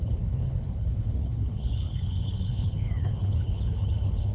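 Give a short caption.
Natural outdoor ambience.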